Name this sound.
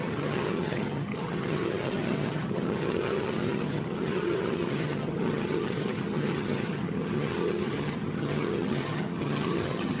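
truck engine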